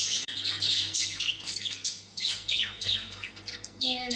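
Caged budgerigars chirping and chattering, many quick, high, falling chirps overlapping. About four seconds in, a louder, lower, drawn-out call starts.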